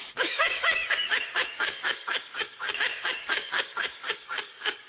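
A person laughing hard in fast, high-pitched peals, about five a second, starting after a brief pause.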